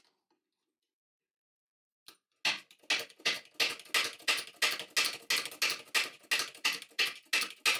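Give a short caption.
6-ton bottle hydraulic jack, mounted upside down, pumped quickly with its handle.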